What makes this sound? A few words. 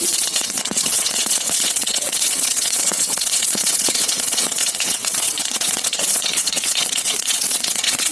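frying food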